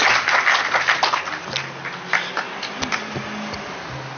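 Audience applause thinning out to a few scattered claps, then a quiet room with a low hum and a few faint knocks near the end.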